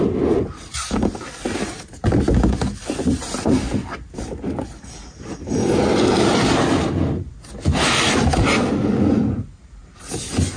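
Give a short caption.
Hands handling cardboard toy boxes: long rubbing and sliding scrapes of cardboard, broken by sharp taps and knocks against the packaging.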